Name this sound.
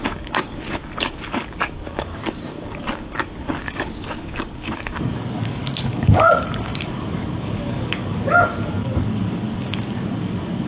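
wooden spoon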